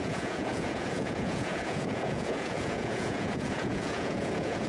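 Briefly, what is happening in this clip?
Steam-hauled train running on jointed track.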